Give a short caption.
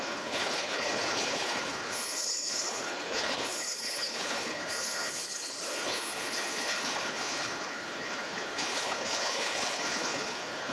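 Union Pacific auto rack freight cars rolling past at a steady pace: a continuous loud rumble and clatter of steel wheels on rail, with a steady high-pitched wheel squeal running through it.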